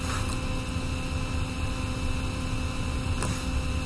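Steady electrical mains hum with background hiss from the recording setup. About four seconds in there is a sharp click and a brief dropout to silence at an edit cut.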